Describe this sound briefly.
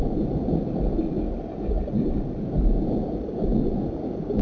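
Muffled underwater rumble of moving water picked up by a camera in a waterproof housing, swelling and ebbing irregularly.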